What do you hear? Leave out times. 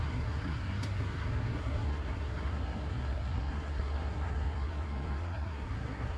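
Wood-Mizer LT15 Wide portable bandsaw mill's engine running steadily, not cutting.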